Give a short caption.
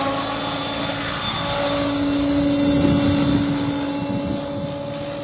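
An RC model helicopter spooling up.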